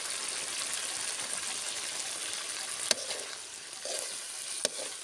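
Spice masala paste sizzling as it fries in a wide aluminium pan while being stirred, with the metal spatula clicking against the pan twice, about two and a half seconds in and near the end.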